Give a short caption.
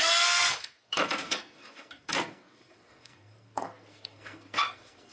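Cordless drill-driver with a Phillips bit backing screws out of a steel hard-drive cage: repeated runs of motor whine, each rising in pitch as it spins up and dropping as it stops.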